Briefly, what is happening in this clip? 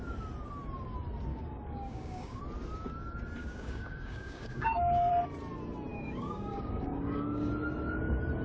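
Police car siren wailing.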